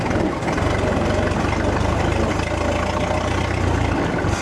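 Ford Model T four-cylinder engine running slowly through an open exhaust with no muffler, with an uneven, lumpy beat that the owner puts down to a worn distributor shaft. The low exhaust rumble grows stronger about a second in and eases off near the end.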